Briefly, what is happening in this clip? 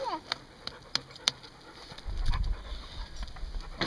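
A small child's hand slapping the sawn end of a poplar log: a few sharp separate pats.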